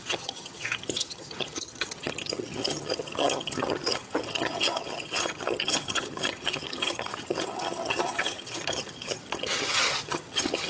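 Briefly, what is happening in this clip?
Close-miked chewing of pepperoni cheese pizza: wet mouth sounds with many small clicks and crackles throughout.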